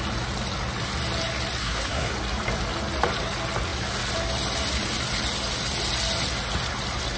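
Chopped tomatoes and onion sizzling steadily in hot oil in a skillet as a wooden spatula stirs them.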